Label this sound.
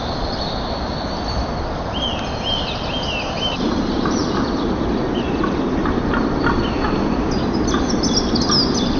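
birds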